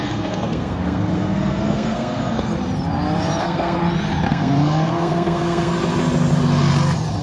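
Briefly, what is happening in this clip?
Drift cars sliding at speed: engines revving up and down at high revs and tyres squealing in a high, wavering pitch.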